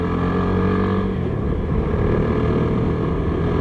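Sport motorcycle's engine running at a steady cruise while riding, over a low rumble; its tone shifts slightly about one and a half seconds in.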